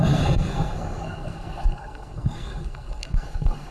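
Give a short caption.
Scuba regulator breathing underwater.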